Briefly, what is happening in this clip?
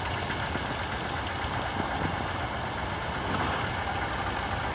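Vintage tractor engines running steadily as they pull ploughs across the field, with a few brief low thumps.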